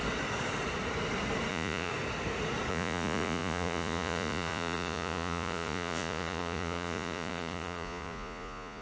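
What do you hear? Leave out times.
Amtrak electric train, an ACS-64 locomotive hauling stainless passenger coaches, passing through at speed.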